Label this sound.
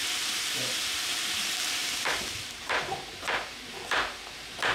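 vegetable peeler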